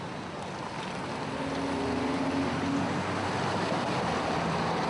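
Pickup trucks driving past close by, their tyres and engines on the road getting louder from about a second in.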